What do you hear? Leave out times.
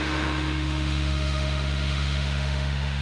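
Align T-REX 700 RC helicopter in flight.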